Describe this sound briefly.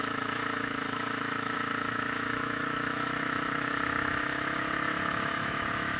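Vehicle engine running steadily at low speed, its note rising and falling gently.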